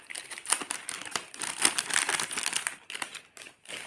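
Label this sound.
plastic packaging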